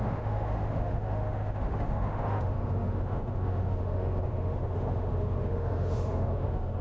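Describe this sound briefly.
Honda Crosstourer motorcycle cruising at steady motorway speed: a continuous low V4 engine drone under steady wind and road rush, heard from on the bike.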